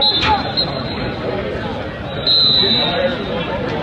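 Two high referee's whistle blasts, a short one near the start and a longer one about two and a half seconds in, over the babble of a gym crowd. A sharp clap sounds about half a second in.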